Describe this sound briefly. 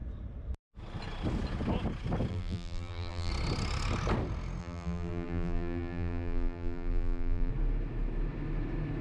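John Deere loader tractor's engine running steadily, heard from inside the cab.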